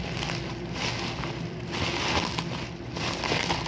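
Bubble-wrap packaging crinkling and crackling as it is handled and pulled open, with sharper bursts of crackle about halfway through and near the end.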